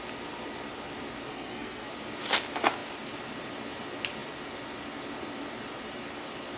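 Steady background hum and hiss, with two sharp taps close together about two and a half seconds in and a fainter tick a second later.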